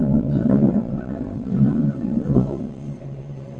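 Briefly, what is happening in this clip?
Taiwan Railways EMU700 electric multiple unit running, heard from inside the carriage.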